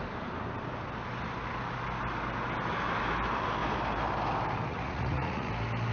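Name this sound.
traffic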